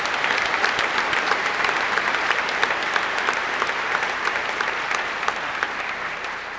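Large audience applauding: dense, steady clapping that tapers off near the end.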